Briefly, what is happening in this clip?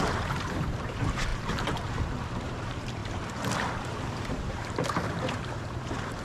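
Wind buffeting the microphone over choppy sea water splashing and slapping around a small wooden outrigger boat, with a steady low hum beneath and frequent short splashes.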